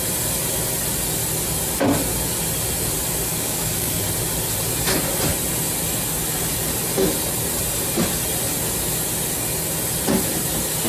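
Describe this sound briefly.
Steady hiss with a low hum, broken by a handful of sharp knocks and clinks.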